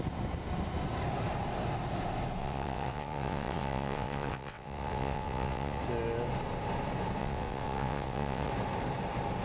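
Steady engine and road rumble heard from inside a car's cabin in slow city traffic, with a steady hum. The sound briefly drops about halfway through, then returns.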